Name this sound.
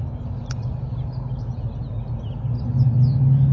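outdoor ambience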